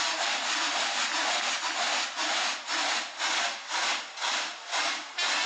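Dozens of large cowbells (tălăngi) strapped to the backs of dancing men, clanging and jangling together. The sound surges about twice a second in time with their jumping steps.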